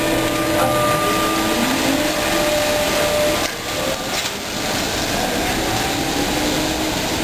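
Renault ER100 trolleybus pulling away on its electric traction motor, a steady whine whose pitch rises as it gathers speed, over street noise.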